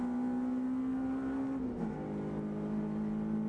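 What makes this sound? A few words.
race car engine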